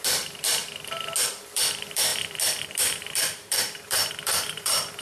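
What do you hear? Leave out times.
A rubber hammer tapping a piston down into its bore in a Farmall Touch Control housing.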